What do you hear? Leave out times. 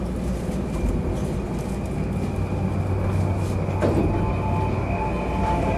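JR East E235-0 series electric train running as it comes into Ueno station: a steady rumble and low hum.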